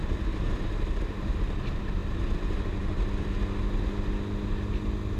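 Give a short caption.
Yamaha FZ6 Fazer's 600 cc inline-four engine running at a steady cruising speed while riding, heard from the rider's position with heavy wind noise on the microphone.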